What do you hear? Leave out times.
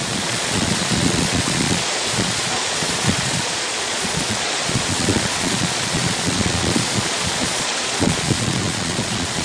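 Waterfall pouring down a rock face onto boulders: a steady, unbroken rush of falling water.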